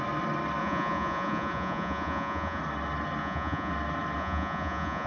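30-horsepower vertical electric motor driving a 6-inch tubewell turbine pump, running steadily with a hum and a constant whine, over a low throb that pulses at a regular beat.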